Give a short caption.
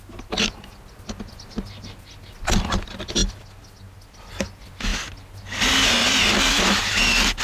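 Cordless drill boring into a cedar cant to free an embedded nail that will not come out. It runs in short spells.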